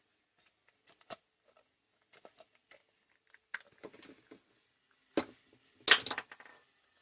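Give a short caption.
Megaturbo hair dryer's plastic housing being handled and screwed back together.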